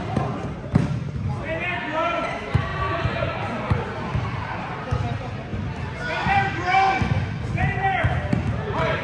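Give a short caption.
A basketball bouncing on a gym floor during play, with short knocks throughout, and players' and spectators' voices calling out in bursts several times, all echoing in a large gym hall.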